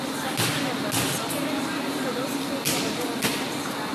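Volleyballs being struck during practice: four sharp smacks in two pairs, each pair about half a second apart, over a steady hum.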